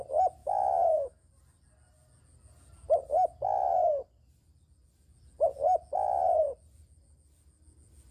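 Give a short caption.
Spotted dove cooing.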